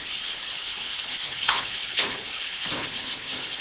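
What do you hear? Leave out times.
Micro K'nex motorized ball machine running: a steady whirring, rolling noise of the motor-driven lift and plastic balls on plastic track.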